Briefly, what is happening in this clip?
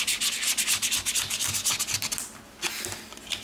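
Ultra-thin plastic opening card scraping along the edge of a phone's glass back cover as it works through the adhesive.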